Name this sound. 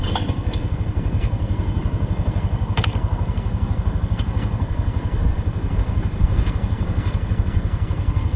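bird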